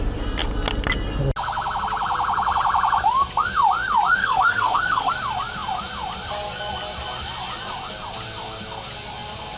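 Ambulance siren close by: a rapid warble that switches after a couple of seconds to a yelp sweeping up and down about three times a second, then growing fainter as the ambulance moves away.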